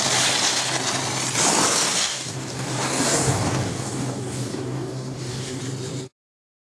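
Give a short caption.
Skis scraping and swishing on hard-packed snow as a skier turns through slalom gates.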